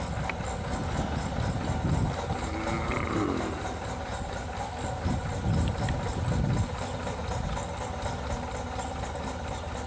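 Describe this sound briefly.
5/8-scale Wood Brothers 22/70 steam traction engine running as it drives slowly along.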